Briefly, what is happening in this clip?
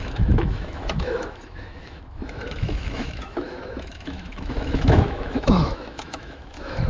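Mountain bike ridden over a bumpy dirt trail: tyres on dirt, the bike rattling over roots and bumps, and the rear freehub ratcheting while coasting, with wind rumbling on the microphone.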